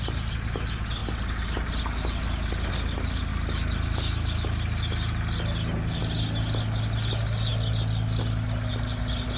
Sucharskiego, Szczecin, Poland
Sounds from three working excavators.